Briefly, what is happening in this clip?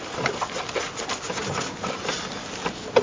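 Wet cloth wiping and rubbing over the sides of a metal-framed fishing seat box, with scattered light taps and a few sharper knocks as the box is handled.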